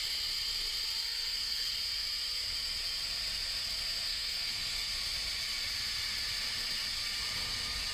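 Steady whir of a zipline trolley's pulleys running fast along the steel cable, mixed with wind rushing over the camera microphone.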